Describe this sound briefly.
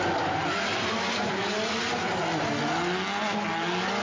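Drift cars sliding sideways around the course, engines revving up and down again and again under throttle, over continuous tyre squeal and skid noise.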